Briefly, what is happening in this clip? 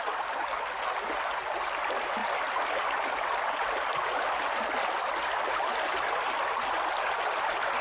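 A river running.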